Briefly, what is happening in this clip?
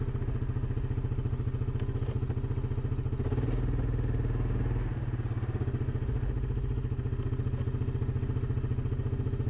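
Yamaha Kodiak ATV's single-cylinder four-stroke engine running steadily while the quad is ridden, heard close up from the front of the machine, with a few faint clicks.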